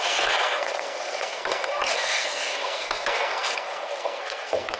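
Ice skates scraping and carving on the rink, with a series of sharp clacks of hockey sticks and puck, the loudest a little over two and a half seconds in and several more near the end.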